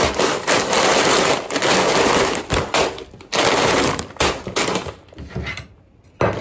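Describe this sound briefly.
Plastic cereal bag crinkling and being torn open, with dry, crunchy cereal pieces rattling and clicking. The crackling is dense and irregular.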